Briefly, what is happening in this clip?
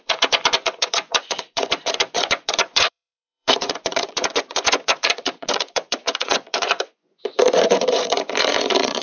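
Small magnetic balls clicking and snapping together in quick runs of sharp clicks, with several stretches of dense continuous rattling as balls are rolled and pressed against one another.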